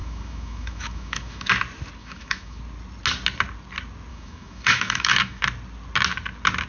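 Thin slate pencils clicking and clacking against one another as a handful is shuffled in the fingers: scattered sharp light clicks, busiest from about four and a half to six and a half seconds in.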